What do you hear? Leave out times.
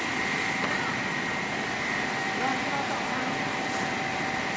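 EPE foam sheet production line machinery running steadily: a constant hiss of machine noise with two steady whining tones, one high and one lower.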